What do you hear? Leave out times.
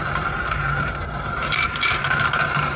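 Glass marbles rolling around the plastic funnel bowls and track of a toy marble run: a steady rolling whir with frequent sharp clicks as marbles knock together and drop through the bowls.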